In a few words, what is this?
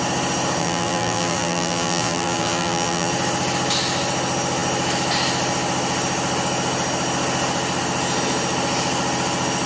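machinery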